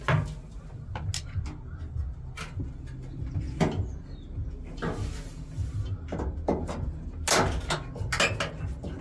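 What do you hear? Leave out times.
Scattered knocks, clicks and clunks of a washing machine's door and sheet-metal front panel being handled and fitted.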